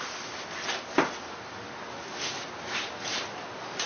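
Handling noises from work on the motorcycle: scattered soft rustles and light knocks, with a sharp click about a second in and a brief high tick near the end.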